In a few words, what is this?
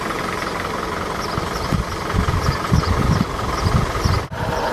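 diesel locomotive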